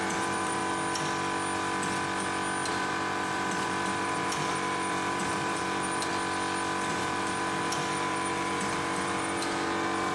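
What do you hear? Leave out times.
Triangle tea-bag packing machine running: a steady hum of several tones from its drive.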